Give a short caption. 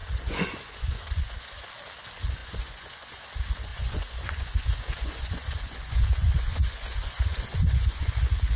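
Battered walleye fillets deep-frying in hot oil in a cast-iron skillet, sizzling steadily.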